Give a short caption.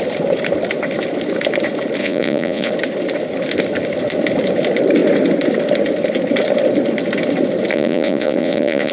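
Underwater sound picked up by an action camera in its housing: a steady muffled hum under a constant crackle of small clicks, with a few louder clicks.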